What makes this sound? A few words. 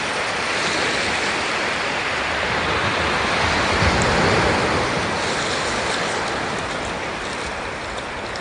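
ocean waves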